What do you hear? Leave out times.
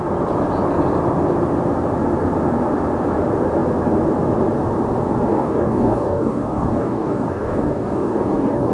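Jet airliner engine noise.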